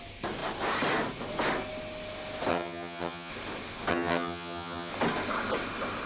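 Steam locomotive whistle sounding one loud, steady note for under a second, then steam hissing in uneven bursts, with a fainter whistle tone about a second in.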